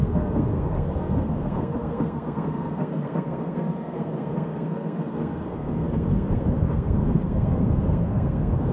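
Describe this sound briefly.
Wind buffeting the microphone.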